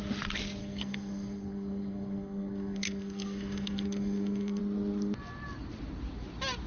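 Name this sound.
engine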